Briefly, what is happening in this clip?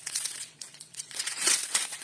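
Clear plastic packaging crinkling and rustling irregularly as it is unwrapped by hand from a strip of small sealed bags of diamond-painting rhinestones.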